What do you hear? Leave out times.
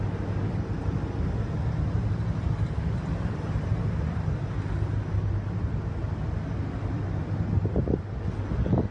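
Automatic car wash machine running: a steady low mechanical hum over a rushing hiss.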